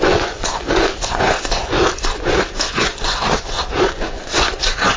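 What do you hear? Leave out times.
Close-miked biting and chewing of a crumbly green powder-coated block: a dense run of crunching and crackling.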